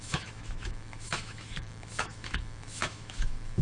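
Tarot cards being shuffled by hand: sharp card slaps about once a second with soft rustling of the deck between.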